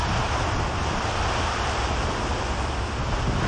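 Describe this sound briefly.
Wind buffeting the microphone on the deck of the Catalina Flyer ferry under way, over a steady low rumble from the boat and water rushing past the hull.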